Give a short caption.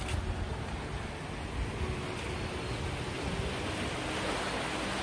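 Swollen, fast-flowing canal floodwater rushing past, a steady, even roar of water that grows slightly louder, with a low rumble beneath it.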